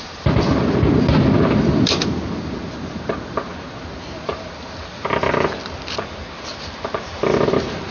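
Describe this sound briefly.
Distant aerial fireworks: sharp cracks and several rolling booms that die away.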